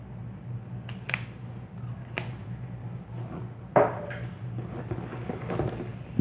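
Small objects being handled and taken from a bag: two sharp clicks, a louder knock about four seconds in, then light tapping and rustling, over a steady low hum.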